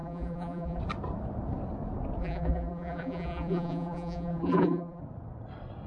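Scattered scrapes, clicks and knocks from handling a freshly caught fish and tackle in a kayak, over steady low background noise. The loudest clatter comes a little past four and a half seconds in.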